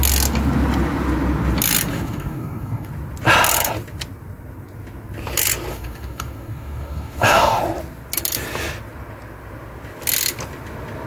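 Valve spring compressor on a Ford CVH cylinder head being worked a fraction further to free the valve stem for its collets: about seven short metallic clicks and scrapes, irregularly spaced a second or two apart.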